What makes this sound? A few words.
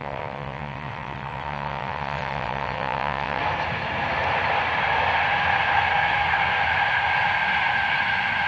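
electric train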